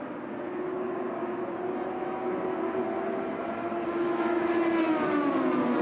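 A pack of IndyCar race cars' 2.2-litre twin-turbo V6 engines at full speed, a steady high whine that grows louder as the field comes closer. About five seconds in, the pitch falls as the cars pass.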